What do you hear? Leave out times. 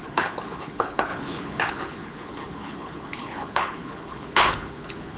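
Chalk writing on a chalkboard: irregular taps and short scraping strokes of the chalk stick against the board.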